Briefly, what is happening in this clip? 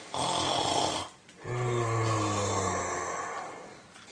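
A person's exaggerated, performed snoring: a rasping in-breath.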